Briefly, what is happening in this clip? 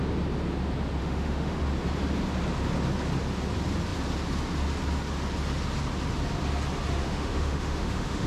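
Rollover car wash gantry working over a pickup truck: spinning soft-cloth brushes and water spray make a loud, steady rushing noise over a low machine hum. The hiss changes in tone a few times as the sprays shift.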